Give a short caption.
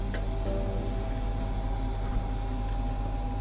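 Steady machine hum with a low drone and several fixed tones, like a room fan or extractor running, with a few light clicks.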